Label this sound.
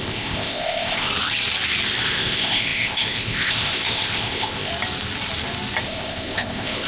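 frying steak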